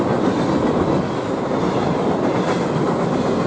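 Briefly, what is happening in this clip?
Empty CSX coke hopper cars rolling past close by: steel wheels clacking in an even rhythm over the rail under a steady rumble.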